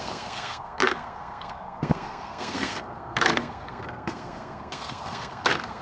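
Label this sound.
snowboard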